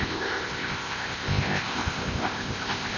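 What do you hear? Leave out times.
Train running fast, heard from a carriage at the side window: a steady rumble of wheels on the rails with rushing noise.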